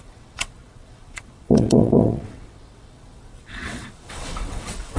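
A handful of sharp clicks from a computer keyboard and mouse, then a louder knocking thump a little over a second in. This is followed by softer scuffing and a thud as a person gets up from the desk chair.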